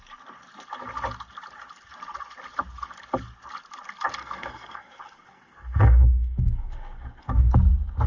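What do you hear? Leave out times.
Scattered knocks and bumps on a plastic kayak and its camera mount while a fish is reeled in, with faint water noise.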